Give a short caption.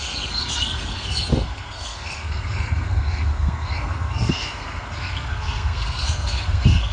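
Many birds chirping and calling from the trees beside a lake, a dense chorus of short calls throughout. Under it a low rumble comes and goes, with a few short low knocks.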